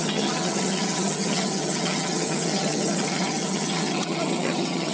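A machine running steadily: a constant low hum under a rushing hiss, the hiss easing a little about four seconds in.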